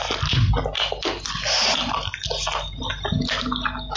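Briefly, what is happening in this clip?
Close-up, wet eating sounds of people eating chicken and rice by hand: irregular chewing and lip-smacking, with fingers squishing saucy rice.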